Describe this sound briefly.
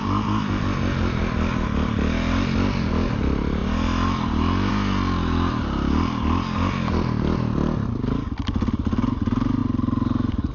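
Dirt bike engine running as the bike rides through deep snow. The engine pitch rises and falls as the throttle is worked.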